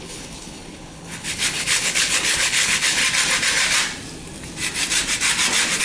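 Lemon rind rasped across a fine stainless-steel grater while zesting a lemon: quick, even scraping strokes, several a second. It comes in two runs with a short pause between them.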